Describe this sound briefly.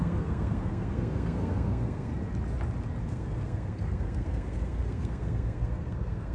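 Diesel engines of Hino trucks running as they drive off a car ferry and past, over steady wind noise on the microphone.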